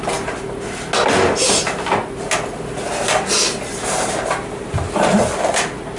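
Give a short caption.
Parts and packaging of a Dyson Pure Cool fan being handled and fitted together: scattered knocks, clicks and rustles.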